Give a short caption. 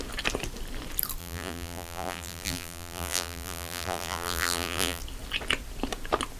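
Close-miked chewing of a slice of cheese pizza, beginning with a bite, heard as a steady run of small mouth clicks and crunches.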